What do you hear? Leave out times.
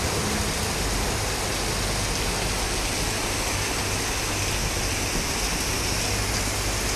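Heavy rain pouring down on a flooded street: a steady hiss of rain and running water.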